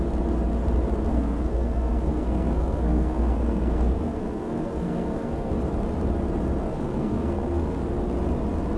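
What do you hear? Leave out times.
Several front-loading washing machines running at once, their sounds layered into one steady, loud mechanical drone with a deep hum.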